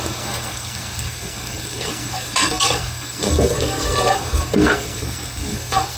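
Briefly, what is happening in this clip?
Hot water being poured off boiled eggs and cold water run onto them: a pot knocking and clattering against the sink and stove in scattered knocks.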